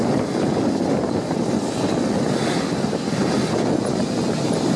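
Toyota FJ Cruiser's 4-litre V6 engine running as it works through an off-road course, a steady drone.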